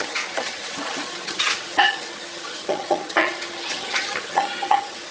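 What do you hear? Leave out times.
Knife peeling and cutting fruit by hand, with irregular sharp clicks and the clatter of metal bowls and utensils.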